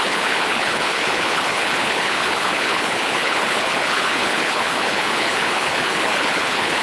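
Steady rushing of river water, an even hiss that neither rises nor falls, with no separate strikes in it.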